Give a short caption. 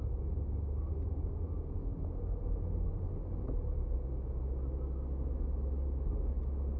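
Car engine and road noise heard from inside the cabin while driving.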